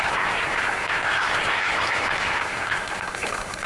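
Audience applauding, the clapping thinning to fewer, scattered claps near the end.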